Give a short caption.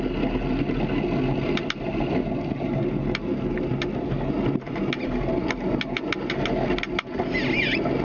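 Iceboat under sail on lake ice: a loud, steady rumble of the runners on the ice, with frequent clicks and rattles from the boat's rigging and frame.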